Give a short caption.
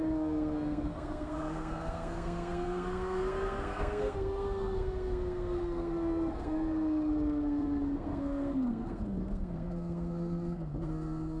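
BMW S1000RR inline-four engine running through an aftermarket Akrapovič exhaust under hard riding. It rises in pitch through the gears with short drops at the shifts.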